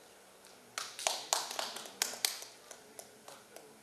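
A run of about a dozen sharp, irregular taps, three or four a second, loudest from about a second in and dying away toward the end.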